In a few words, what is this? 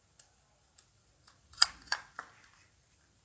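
screwdriver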